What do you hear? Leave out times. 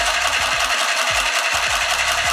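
Handheld sewing machine running steadily, stitching through a piece of genuine leather on its suede side: a fast, even mechanical clatter that starts abruptly and keeps going without a break.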